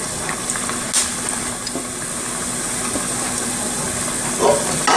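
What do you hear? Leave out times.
Gulab jamun dough balls deep-frying in hot oil: a steady sizzle of bubbling oil that slowly grows louder, with a few light clicks.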